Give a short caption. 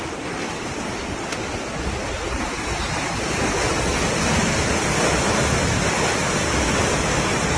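Water rushing and churning out of a culvert under a concrete crossing into a concrete irrigation canal.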